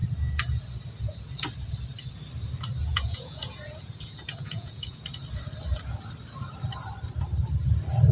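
Scattered sharp ticks and clicks from two kittens scuffling and play-fighting on a wooden board, over a low rumble. The sound grows louder near the end.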